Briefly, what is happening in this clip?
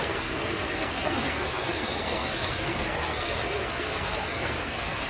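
Insects trilling in a steady high-pitched drone, with a constant hiss underneath.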